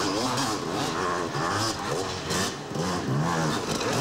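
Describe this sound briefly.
Several enduro dirt-bike engines revving hard and easing off as the bikes pass one after another, the engine pitch rising and falling with the throttle.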